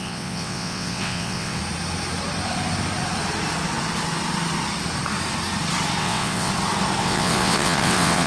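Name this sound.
vehicle engine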